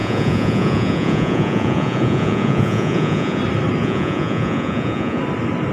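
Passenger coaches of a train rolling past on the track: a steady rumble and hiss of wheels on the rails.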